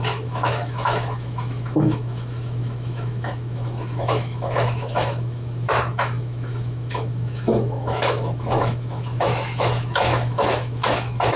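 Irregular clicks and taps of kitchen utensils against a pot, sparse at first and coming thick and fast in the last few seconds, over a steady low electrical hum.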